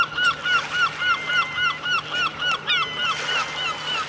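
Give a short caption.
A bird calling loudly: one drawn-out opening note.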